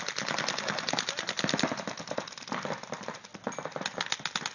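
Paintball markers firing in rapid strings of sharp pops, several players shooting at once, many shots a second with the fastest, most even run near the end.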